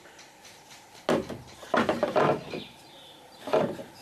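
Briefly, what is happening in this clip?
Hammering on wood.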